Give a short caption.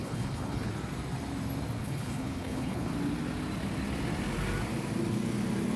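Street traffic: the engines of passing cars, motorcycles and small utility trucks run steadily.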